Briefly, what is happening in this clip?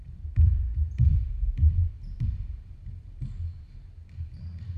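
A basketball bouncing and being dribbled on a hardwood gym floor during a game, with sneakers squeaking as players cut and run.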